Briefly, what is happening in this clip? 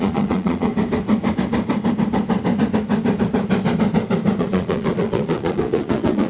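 Two steam locomotives double-heading a train, working hard with rapid, overlapping exhaust beats.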